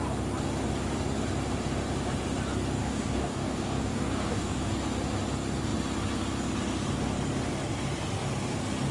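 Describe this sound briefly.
A fire truck's engine driving its water pump at steady revs, with a loud rushing hiss, while it feeds a hose stream.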